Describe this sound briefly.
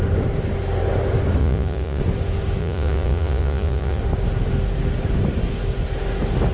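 A party fishing boat's engines running steadily under way, a constant low hum with a held tone, with wind rumbling on the microphone.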